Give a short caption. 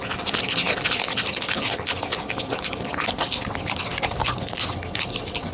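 A corgi crunching and chewing crumbly food off a plate.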